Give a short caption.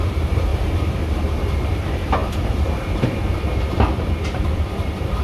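Steady low rumble with a faint high whine from the running machinery of an underground station concourse: the escalator drive and the ventilation air.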